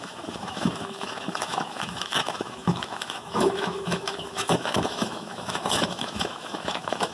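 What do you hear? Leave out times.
One-month-old Border Collie puppies nursing and scrambling about in a whelping box: irregular clicks, rustles and scratches of small paws and claws on the mat and towel, with a faint whine now and then.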